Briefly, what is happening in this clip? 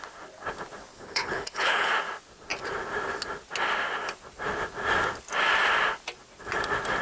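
Screwdriver and spanner undoing the screws of a Ural motorcycle's ignition cover.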